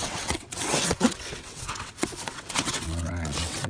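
A cardboard shipping box being opened by hand: its flaps scrape, rustle and crinkle. A brief low voiced hum follows near the end.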